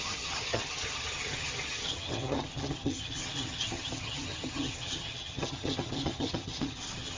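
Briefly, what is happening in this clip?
Hand sanding of cured lacquer on a guitar neck with abrasive paper, in quick back-and-forth rubbing strokes, cutting back the finish to level orange peel.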